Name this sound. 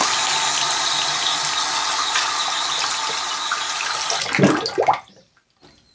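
tap water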